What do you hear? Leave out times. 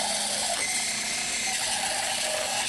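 Boe-Bot robot's servo motors whirring steadily with a gear buzz as it drives along the track, with a few sharp clicks.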